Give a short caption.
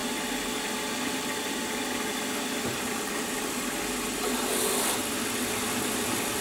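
Milling machine spindle running steadily with a small twist drill in the chuck, a constant hum.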